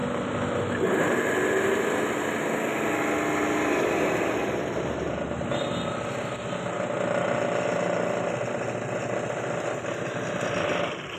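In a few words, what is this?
lawn mower engine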